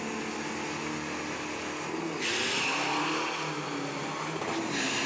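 Diesel drag-racing pickup truck's engine revving at the start line, then launching hard. It gets louder with a rushing blast about two seconds in, with a second rush near the end.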